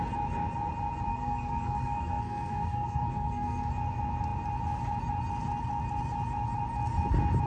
Sound effects > Other mechanisms, engines, machines
Alarm for bridge opening
Alarm sounding as lock in floating harbour opens.
siren, bridge, field-recording, Alarm